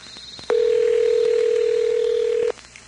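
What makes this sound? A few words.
telephone tone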